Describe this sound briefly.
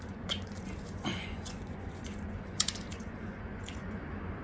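Chewing and the crackle of breadcrumb-crusted deep-fried chicken being torn apart by hand: a string of small crisp clicks.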